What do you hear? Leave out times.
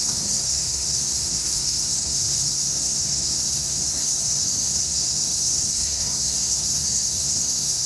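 Steady, high-pitched chorus of insects in the trees, unbroken throughout.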